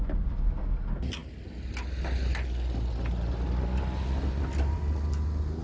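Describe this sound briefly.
Daihatsu Hijet 660cc mini-truck engine pulling in four-wheel drive with the diff locked over rutted sand, heard in the cab with the cab and loose items rattling and knocking over the bumps.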